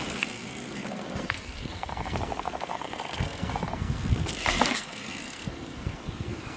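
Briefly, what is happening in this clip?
Mountain bike on a dirt pumptrack, with the tyres rolling and scrubbing over the dirt.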